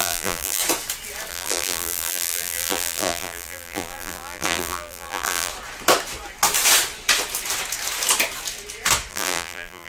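Hands tearing open a sealed Panini Prizm hobby card box and pulling out its foil packs: a run of irregular crinkling, tearing and light knocks of cardboard and packs.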